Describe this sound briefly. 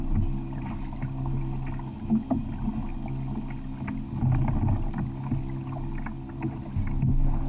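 Water sloshing and slapping against the hull of a Hobie Outback fishing kayak at sea, over a steady low hum. Frequent small knocks and creaks from the boat and gear come through it, with the sloshing swelling and easing irregularly.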